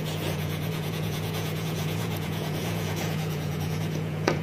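Coloured pencils scratching faintly on colouring-book paper over a steady low hum, with a short tap about four seconds in.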